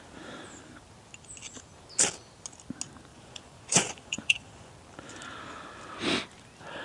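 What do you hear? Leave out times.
A few sharp strikes and scrapes while tinder is being lit for a small campfire, with soft breath sounds in between.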